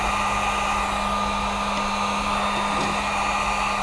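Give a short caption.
Handheld electric heat gun running, its fan blowing hot air with a steady rushing hiss over a constant motor hum, warming vinyl wrap so it can be laid down.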